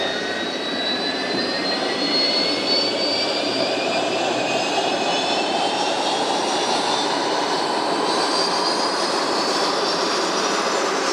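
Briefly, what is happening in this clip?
Dash 8 Q400's Pratt & Whitney PW150A turboprop engines running on the ground during startup, propellers turning.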